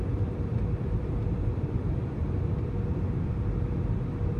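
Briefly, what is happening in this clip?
Cabin noise inside an Airbus A320 in flight on approach: the steady low roar of the engines and the airflow over the fuselage, with a constant mid-pitched hum running through it.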